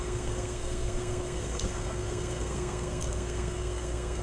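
Steady hiss of a portable gas stove heating a pot of water, with two light clicks as chopsticks touch a glass candle jar standing in the water.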